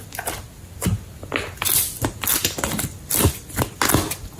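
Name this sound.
slime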